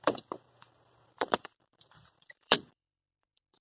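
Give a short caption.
Handling noise as a bivvy light is fitted to the inside of a fishing brolly's canopy: rustling of clothing and canopy fabric in short bouts.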